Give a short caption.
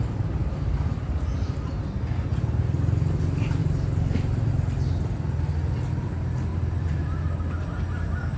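Street ambience in a narrow residential alley.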